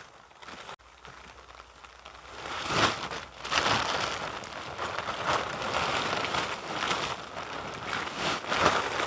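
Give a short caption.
A plastic tarp crinkling and rustling as it is handled and tipped out with a load of moss.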